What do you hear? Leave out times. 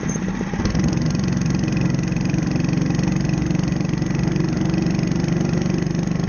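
Small engine of a mini bike running steadily while riding.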